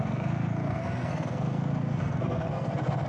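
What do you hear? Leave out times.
Engine of a Wolf Rugby 150cc scooter running steadily at a slow crawl, heard close up from the bike.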